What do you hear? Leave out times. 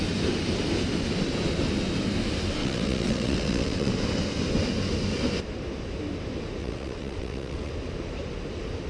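Steady rushing of creek water, with wind on the microphone, as a loud even noise.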